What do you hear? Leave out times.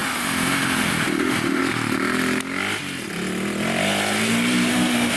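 Honda 400EX sport quad's single-cylinder four-stroke engine being ridden hard, revving up and dropping back again and again.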